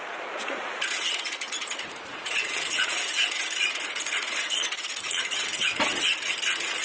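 Metal rattling and clinking as a drift boat is hauled onto its boat trailer, over the rush of the river. The clinking starts about half a second in and grows busier a couple of seconds later.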